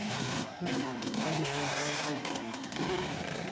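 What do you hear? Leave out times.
Dirt bike engines revving up and down as they ride the track, the pitch rising and falling with the throttle.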